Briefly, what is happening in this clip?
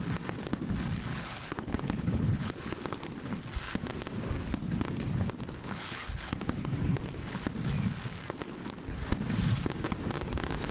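Fireworks display.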